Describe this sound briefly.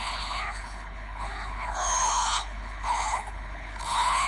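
A baby's recorded crying played back through a small device speaker: about five short wailing cries, each rising and falling in pitch, thin with no low end.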